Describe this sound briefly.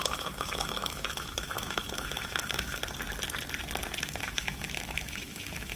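Hot water running in a thin stream from a machine's spout into a ceramic mug, the pitch rising steadily as the mug fills.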